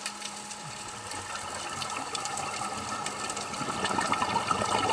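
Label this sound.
water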